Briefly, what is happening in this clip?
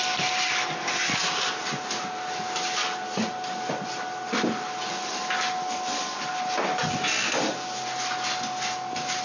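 Scattered knocks, clicks and brief scrapes of things being handled and set down on a wooden floor while a room is swept and tidied, with a faint steady tone behind.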